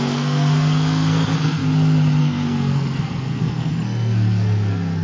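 Chevrolet Silverado's 4.8-litre LS V8, fitted with a Truck Norris camshaft and long-tube headers, revving loudly under load on a chassis dyno. Its pitch rises and falls, dipping about halfway through before climbing again.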